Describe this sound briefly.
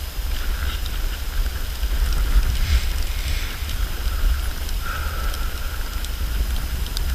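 Wind buffeting the microphone outdoors on open ice, a steady low rumble, with a few faint clicks.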